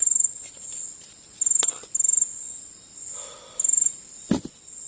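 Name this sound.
cricket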